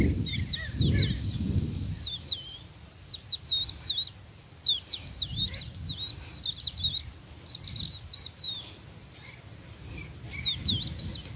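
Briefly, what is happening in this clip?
Sandgrouse calling in flight: many short, quick chirps overlapping throughout.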